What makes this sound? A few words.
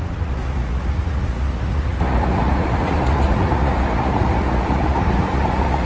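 van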